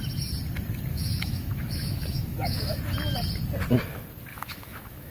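Riverside outdoor ambience: a low rumble with a high chirp repeating a little under twice a second and a few short calls. A thump comes about four seconds in, after which the rumble falls away.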